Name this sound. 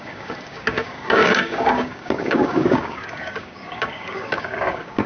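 rice pouring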